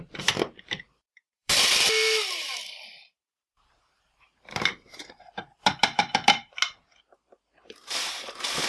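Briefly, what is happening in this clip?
Coffee-making handling sounds: clicks and rattles of beans and containers.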